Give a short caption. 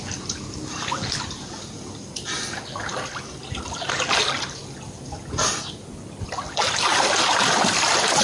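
Pool water splashing and sloshing as a swimmer kicks with swim fins and strokes.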